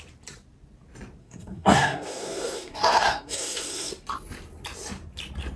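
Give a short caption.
Close-miked eating sounds: soft chewing and mouth clicks.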